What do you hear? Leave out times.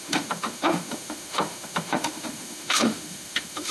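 Screwdriver turning a screw out of the plastic piece on an iMac G3's rear housing: a long run of small irregular clicks and scrapes.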